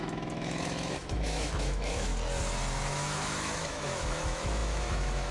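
Ford Mustang GT's 5.0-litre V8 revving hard and accelerating, with a brief break in the sound about a second in, like a gear change, then pulling again with the pitch sliding up and down.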